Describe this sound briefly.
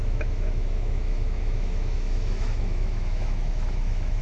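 A steady low hum.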